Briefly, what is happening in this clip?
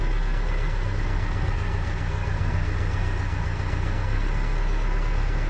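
VW Bus engine on dual Weber 48 IDA carburettors idling steadily while its idle mixture screws are turned for the tune, with a thin, steady whine running over the engine sound.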